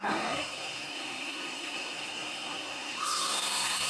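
Power saw with a circular blade cutting through wood. It grows louder and harsher about three seconds in.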